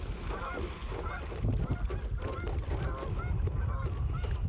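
A flock of Canada geese honking over and over as they take off, running and flapping across the lake surface.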